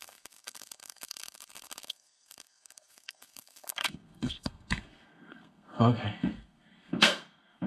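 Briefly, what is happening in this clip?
Handling noise from assembling a futon: a dense run of small clicks, taps and rustles as metal legs are screwed onto the frame.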